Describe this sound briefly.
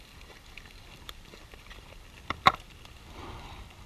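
Small campfire crackling faintly under a foil parcel of fish and hot dogs.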